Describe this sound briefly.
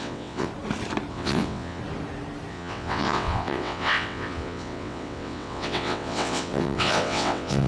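Large plastic jars of salted crab in brine being handled and tipped on a stone countertop: scattered knocks, clicks and plastic crackles. A steady low hum runs underneath.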